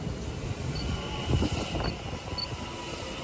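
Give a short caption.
Electric commuter train pulling in alongside a platform and passing close by: a steady rumble of wheels and running gear.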